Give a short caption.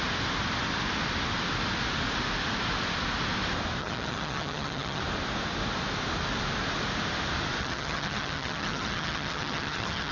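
Shiraito Falls, a curtain of many thin streams of spring water pouring over a cliff.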